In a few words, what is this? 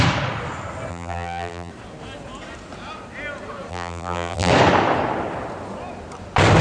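gunfire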